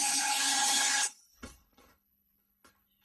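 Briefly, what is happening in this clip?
Ryobi cordless oscillating multi-tool.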